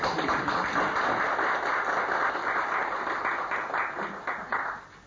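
Audience applauding, a dense patter of hand claps that thins to a few scattered claps about four seconds in and stops about a second later.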